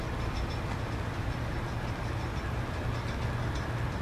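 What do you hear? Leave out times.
Steady low rumble of the training support ship Kurobe's diesel engines as the ship moves slowly past close by, with an even wash of noise over it.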